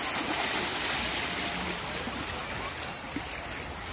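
Small waves washing in over a sandy beach's shallows, a steady rushing noise that eases off a little toward the end.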